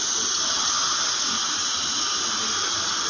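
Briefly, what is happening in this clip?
Dental ultrasonic scaler running against the teeth with its water spray during a cleaning.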